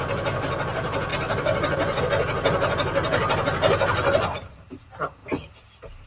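Electric sewing machine running steadily, stitching through strips of scrapbook paper, until it stops abruptly about four and a half seconds in. After that, only a few short clicks.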